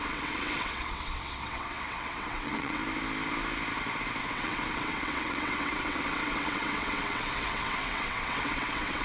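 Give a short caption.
Kawasaki KX500 two-stroke single-cylinder dirt bike running along a trail, its engine note rising and falling with the throttle, heard from a helmet-mounted camera.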